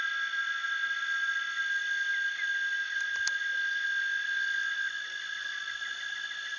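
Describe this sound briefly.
Cicadas singing: several steady high-pitched tones at different pitches overlap, some dropping out and others joining.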